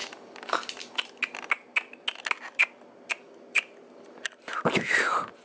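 A dachshund chewing and biting at a silicone finger toothbrush while its teeth are brushed: a run of short, sharp clicks and crunches, then a brief high whine falling in pitch about four and a half seconds in.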